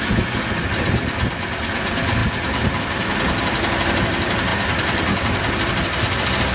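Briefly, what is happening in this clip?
Triumph sprint bike's engine being spun over on a roller starter without firing, turned to get oil round the engine; there is no spark, so it does not start.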